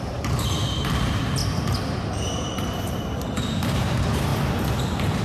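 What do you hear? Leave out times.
Indoor basketball game in a large gym hall: a basketball bouncing on the court and players' feet hitting the floor, with short high sneaker squeaks now and then and players' voices calling out.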